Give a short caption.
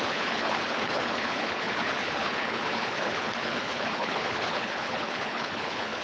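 Steady rain falling: an even hiss with the odd sharper drop tick standing out.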